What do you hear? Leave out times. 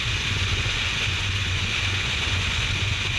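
Motorcycle cruising at steady road speed: a constant rush of wind noise with low engine and road rumble underneath, unchanging throughout.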